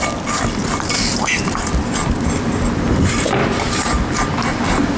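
A spoon scraping and tapping spices out of a small black pan into a stainless steel mixing bowl, with scattered light scrapes and clinks.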